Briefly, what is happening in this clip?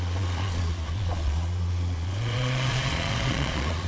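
A rock-crawling truck's engine revving up and falling back again and again as the rig crawls and lurches over boulders. Late on it revs harder, with a louder rush of noise.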